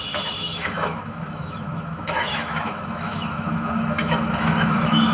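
A spatula scraping through thick curry in a wok and knocking against the pan several times as it is stirred, with a brief high squeak about half a second in. A low steady hum grows louder toward the end.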